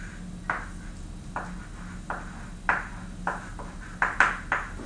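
Chalk tapping and scratching on a blackboard as figures and a small moment arrow are written: a string of short, sharp taps, the loudest clustered about four seconds in.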